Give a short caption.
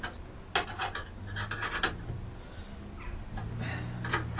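Hand work on a van door's handle mechanism: scattered light metal clicks and scrapes as the handle's bolts are done up inside the door panel.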